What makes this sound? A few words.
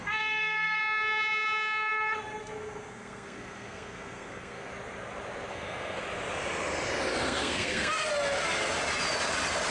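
high-speed train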